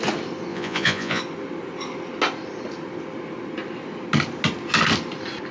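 Scattered light clicks and taps in a quiet room, with a quick cluster of them about four and a half seconds in. A faint steady hum sits under them.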